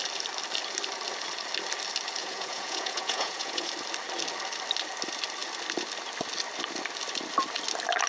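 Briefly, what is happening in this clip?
Underwater sound through a diving camera: a steady hiss with scattered sharp clicks.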